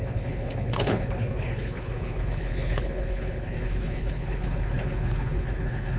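John Deere 8330's six-cylinder diesel engine idling steadily at low idle, heard from inside the cab. One sharp click about half a second in, and a fainter one about two and a half seconds in.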